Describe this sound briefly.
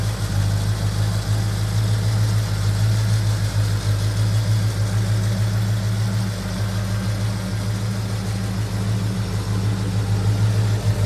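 1970 Pontiac GTO's V8 idling steadily through a new 2 1/2-inch exhaust, a deep even burble with no revving.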